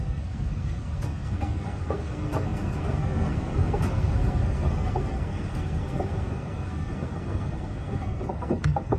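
Beko WMB front-loading washing machine tumbling a wash: a steady low rumble from the turning drum with water sloshing, and scattered knocks as the vacuum cleaner hoses tumble, the loudest just after eight and a half seconds in.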